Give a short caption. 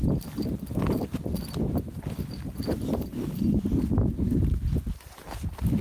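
Footsteps on loose rocky ground while walking downhill, with heavy low rumbling handling noise from the microphone rubbing and knocking against clothing.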